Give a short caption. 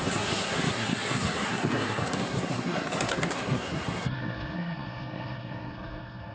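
Wind buffeting an outdoor microphone: a loud, irregular rumble with a few sharp clicks.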